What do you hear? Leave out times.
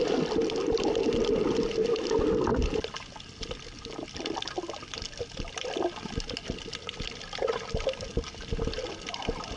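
Underwater water noise recorded by a snorkeler's camera: a rushing wash full of small crackles and clicks, under a steady hum.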